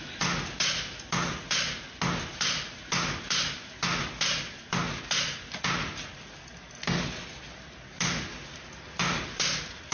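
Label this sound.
forging hammer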